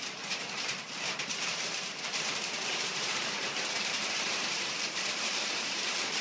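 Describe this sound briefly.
Heavy rain mixed with hail falling in a thunderstorm: a loud, steady hiss with a dense patter of drops and hailstones.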